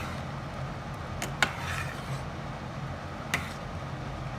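Metal ladle stirring curry in a stainless steel pot, knocking sharply against the pot four times, over a steady low hum.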